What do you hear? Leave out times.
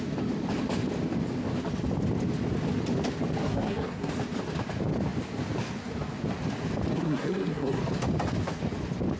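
Moving passenger train: a steady low running rumble with irregular sharp clacks of the wheels over rail joints.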